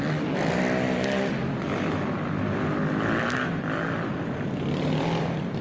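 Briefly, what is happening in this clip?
Racing quad (ATV) engines revving up and down repeatedly as they run around a dirt motocross track, in an echoing indoor arena.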